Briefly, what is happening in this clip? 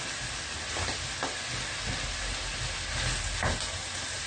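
Chopped peppers, onion and mushrooms frying in olive oil in a nonstick frying pan, a steady sizzle, with the scrape and knock of a wooden spatula stirring them now and then.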